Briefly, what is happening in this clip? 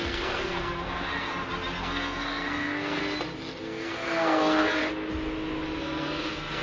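Porsche 911 GT3 Cup race cars' flat-six engines running loud at racing speed, revving up through the gears with repeated rises and sudden drops in pitch at each shift.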